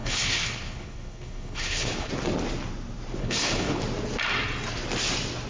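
Swishing rustles of hakama and bare feet sliding on tatami as two aikido practitioners move in a bokken exercise, with one sharp knock about four seconds in, over a steady low hum.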